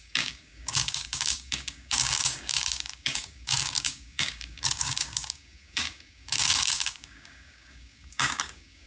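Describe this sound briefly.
Candy-coated M&M's chocolates clicking and clattering against one another as a hand rummages through them in a bowl and picks pieces out. The clicks come in irregular quick bursts with short pauses between.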